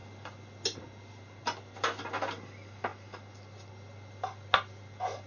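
Scattered small clicks and taps of close-up handling as a paintbrush and gloved hands work on a silicone doll over a wooden board, with two sharper clicks near the end. A steady low hum runs underneath.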